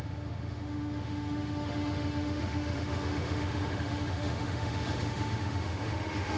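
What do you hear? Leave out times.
Diesel locomotives hauling a loaded iron ore train pass close by, with a loud, steady engine rumble and the noise of the wagons. This cuts off suddenly.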